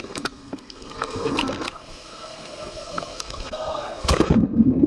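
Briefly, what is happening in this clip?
Water sloshing and splashing right at a camera held at the surface of a lazy river.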